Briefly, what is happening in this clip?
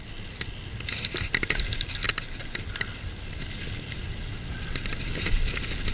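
Mountain bike riding down a dirt forest trail, heard from a camera mounted on the rider: a continuous rumble and rattle of tyres and bike over the rough ground, broken by sharp knocks from bumps.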